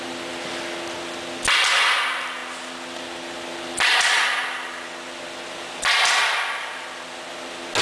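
Staple gun firing staples through canvas into a wooden stretcher frame: three single sharp shots about two seconds apart, then a quick group of three near the end, each with a short fading tail.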